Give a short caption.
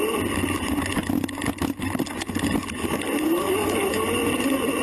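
Motor of a trail bike under way on rough single track.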